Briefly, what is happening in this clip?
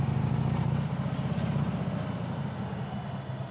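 Harley-Davidson touring motorcycle's V-twin engine running steadily at town-riding speed, its pitch falling and rising a little as speed changes.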